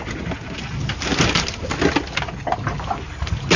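Mahi mahi and ice being handled in an ice-filled boat cooler, with scattered knocks and rustles. A loud thump about three and a half seconds in as a fish goes into the cooler.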